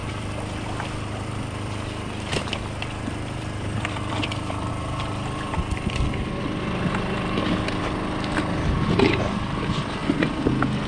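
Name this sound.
boat engine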